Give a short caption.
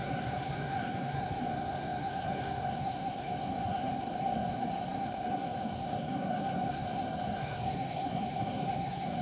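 A 3-inch FPV racing drone's brushless motors and propellers give a steady whine at cruising throttle, heard close up through the drone's onboard camera. The pitch holds almost level, with only small wavers.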